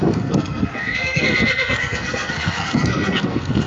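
A horse whinnying once, one long quavering call starting about a second in, over the steady walking hoofbeats of a group of horses on a dirt track.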